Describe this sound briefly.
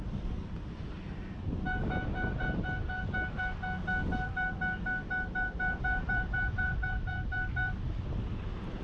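A vehicle driving slowly over beach sand, heard from inside the cabin: steady engine and tyre rumble.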